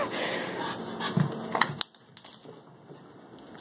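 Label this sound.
dog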